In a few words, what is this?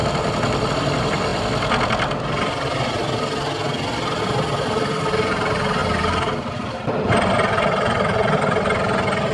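milling machine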